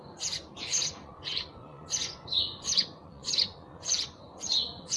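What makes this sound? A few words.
sparrow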